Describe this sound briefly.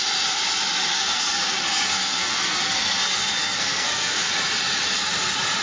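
Manor-class 4-6-0 steam locomotive No. 7828 running past with its cylinder drain cocks open.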